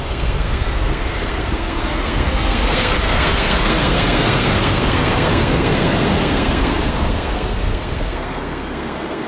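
Twin-engine jet airliner flying low overhead on final approach, its engine noise building to its loudest about halfway through and then easing off.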